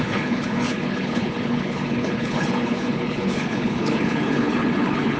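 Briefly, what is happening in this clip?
Homebrew 3CPX1500A7 tube amplifier running: a steady whir and hum from its cooling blower and power supply.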